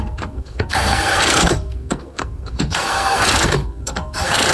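Cordless impact wrench running in three short bursts, about a second and a half apart, as it runs lug nuts down in a star pattern, with small clicks between bursts.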